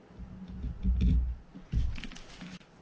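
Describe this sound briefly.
Workbench handling noises.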